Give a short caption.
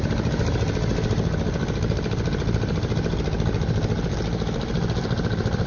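An engine running steadily.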